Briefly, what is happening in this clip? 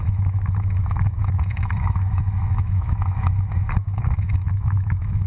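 Mountain bike descending a rough dirt trail, heard through a bike-mounted action camera: a steady low rumble of wind and vibration with a constant clatter of small knocks as the tyres and frame hit stones and ruts.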